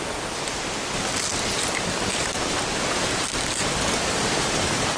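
Wood fire crackling under a steaming pan of broth, a few sharp pops over a steady hiss.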